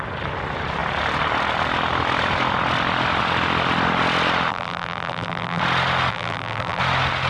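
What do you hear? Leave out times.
Single-engine piston propeller planes: an engine runs steadily at low power.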